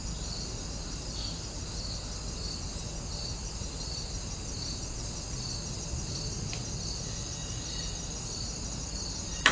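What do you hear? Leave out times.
Crickets and other insects chirping in a forest: a steady high trill with regular pulsed chirps repeating throughout.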